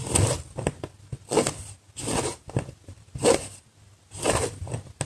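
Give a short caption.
Needle and embroidery thread being pulled through cross-stitch fabric, stitch after stitch.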